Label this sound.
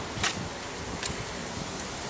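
traffic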